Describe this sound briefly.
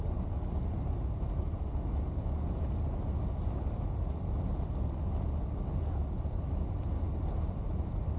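Helicopter in flight, its rotor and engine running steadily, heard from inside the cabin: a loud, unbroken low rumble with most of its weight in the bass.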